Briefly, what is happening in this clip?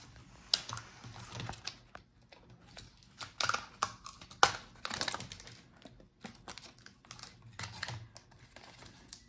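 Irregular clicks, scrapes and rustles of hands working a laptop motherboard loose from its chassis and lifting it out.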